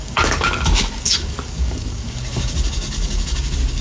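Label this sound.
paintbrush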